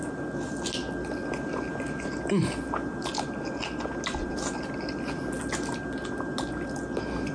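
Close-up chewing and biting of a mouthful from a burrito bowl of lettuce, rice, beans, cheese and chicken: soft wet mouth sounds with many small clicks. A short "mhm" hum comes about two and a half seconds in.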